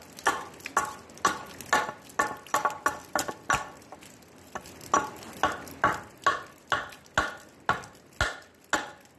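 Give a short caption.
Hatchet chopping down a bitternut hickory bow stave to rough out the bow.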